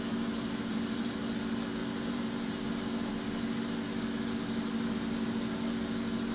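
Metal lathe running steadily, its motor and gearing giving an even hum at one pitch.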